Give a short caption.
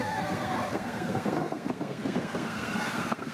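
Expedition Everest roller coaster train running along its track, its wheels making a dense, continuous rattle, with wind rushing over the microphone.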